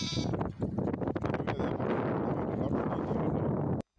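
A goat bleats once, briefly, at the start, followed by loud, rough rustling noise that cuts off abruptly at the end.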